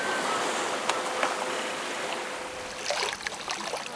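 Water rushing along the hull of a sailing yacht under way in a choppy sea: a steady wash of noise that slowly fades toward the end.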